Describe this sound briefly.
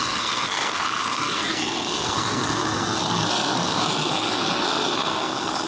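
Gas torch flame hissing steadily as it heats copper pipe joints for soldering.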